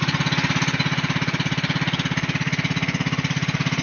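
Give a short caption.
Small engine of a motorized outrigger boat running steadily under way, a loud, even drone with the rush of wind and water over it.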